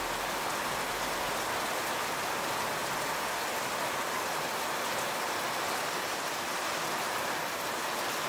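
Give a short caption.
Heavy rain falling steadily, an even hiss of drops hitting the ground, plants and a parked car.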